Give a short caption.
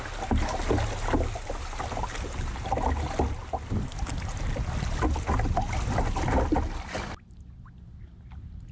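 Kayak paddled through choppy, fast-moving river water: rushing, splashing water and paddle strokes, with wind on the microphone.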